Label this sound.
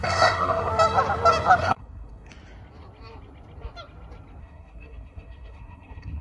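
goose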